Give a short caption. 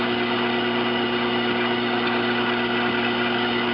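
Small lathe motor running steadily at its slowest setting with an even hum, spinning a brass clock wheel while a Scotch-Brite pad is held against it to polish off tarnish.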